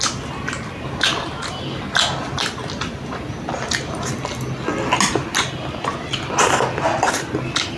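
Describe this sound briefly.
Close-miked mouth sounds of a man eating instant noodles: slurping strands in and chewing.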